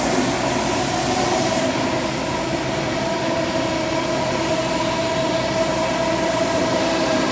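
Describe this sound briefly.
Running noise heard from inside a Toei Oedo Line subway car.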